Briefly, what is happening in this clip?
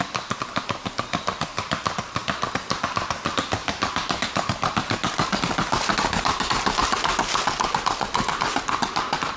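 Steel-shod hooves of a racking mare striking a paved road in a fast, even four-beat rack, a rapid run of sharp clip-clops.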